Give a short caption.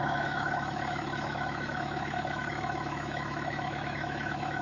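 Diesel tractor engine idling with a steady low hum.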